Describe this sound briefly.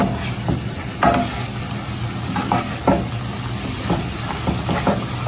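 Broccoli florets being put into a hot nonstick pan of carrots and asparagus and stirred: a dozen or so separate knocks and clatters against the pan over a faint sizzle.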